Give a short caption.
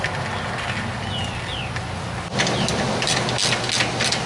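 Metallic clicks and clatter of a wrench on a bicycle's front axle nut as the wheel is fitted back into the fork, in two bursts, over a steady low mechanical hum.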